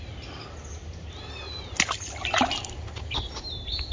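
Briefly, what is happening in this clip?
Birds chirping and singing over a steady low rumble of wind on the microphone.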